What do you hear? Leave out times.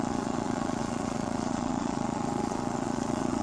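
Wheel Horse 856 garden tractor's 8 hp Kohler single-cylinder engine running steadily under load while the tractor pushes snow with its front blade.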